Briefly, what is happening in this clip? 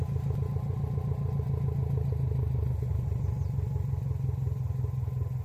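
Subaru Impreza WRX (GDA) turbocharged flat-four exhaust through a BLITZ NUR-SPEC R muffler, heard at the tailpipe.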